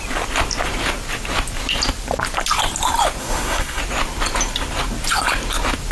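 Biting and chewing a frozen jelly close to the microphone: irregular crunching and crackling, with a few sharper snaps.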